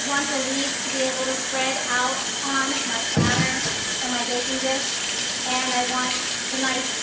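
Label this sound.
water tap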